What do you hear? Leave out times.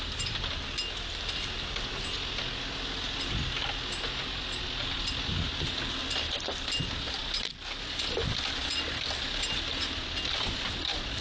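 Inside a 4WD driving slowly over a rough dirt fire trail: a steady low engine drone under a constant run of rattles, clicks and knocks as the vehicle bumps along.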